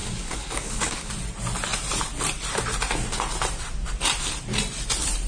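Scissors cutting through a folded brown paper pattern: a run of irregular snips with the paper crinkling as it is handled.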